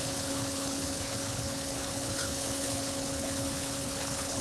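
Oyster omelettes and other food sizzling on a hot flat griddle, a steady even hiss, over a steady low hum.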